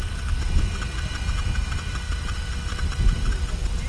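Wind buffeting the microphone: a gusty low rumble that swells and dips, with a faint steady thin whine underneath.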